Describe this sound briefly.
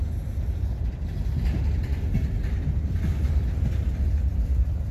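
Norfolk Southern manifest freight train rolling by, a steady low rumble.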